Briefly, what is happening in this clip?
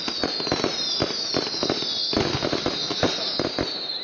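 Fireworks barrage: dense, rapid cracks and bangs from bursting shells and rockets, over a continuous chorus of shrill whistles that fall in pitch.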